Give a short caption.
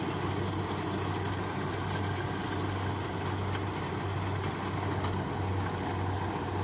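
Kubota rice combine harvester's diesel engine running steadily under load as the machine cuts and threshes rice.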